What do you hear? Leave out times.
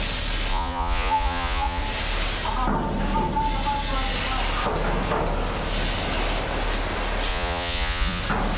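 Indistinct, muffled voices come and go over a steady loud noise with a low hum running under it.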